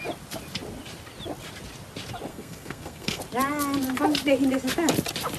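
A quiet stretch with faint clicks, then, a little past halfway, one drawn-out voiced call lasting about a second and a half.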